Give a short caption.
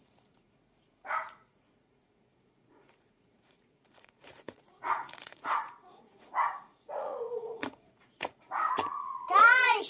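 Slime being stretched, folded and pressed by hand, giving a string of sharp sticky clicks and pops.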